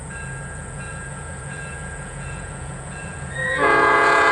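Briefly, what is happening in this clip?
Locomotive air horn blowing two long blasts and a short one.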